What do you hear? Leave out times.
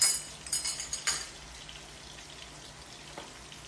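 Oil sizzling steadily as battered pork tenderloin pieces deep-fry in a stainless steel pot.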